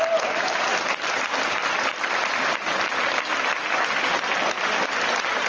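Large audience applauding steadily, a dense mass of clapping.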